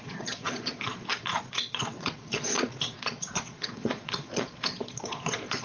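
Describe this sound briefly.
Close-miked biting and chewing of blanched octopus tentacles.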